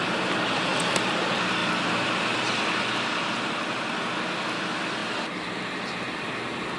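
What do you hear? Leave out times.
Outdoor background noise with a steady low hum, like a running engine or distant traffic.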